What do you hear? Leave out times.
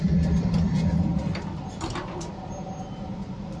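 Running noise inside an SJ X2000 train at speed.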